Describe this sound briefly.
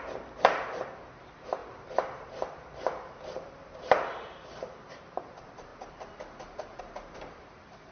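Chef's knife chopping onion on a plastic cutting board: a run of knocks.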